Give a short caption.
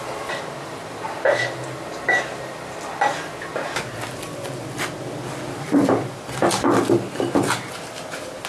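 Kitchen handling sounds of a saucepan, spatula and glass bowl: scattered sharp knocks and clinks as thick pastry cream is stirred and scraped out of the pan into the bowl.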